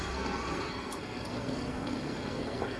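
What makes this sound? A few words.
pot and ladle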